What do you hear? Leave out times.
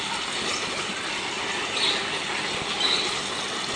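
Steady outdoor background hiss with a few short, high chirps scattered through it.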